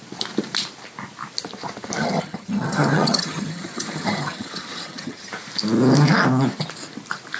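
Small dogs, a Shih Tzu and a miniature Schnauzer, play-growling while they wrestle, in two longer bouts, with scattered clicks and scuffling around them.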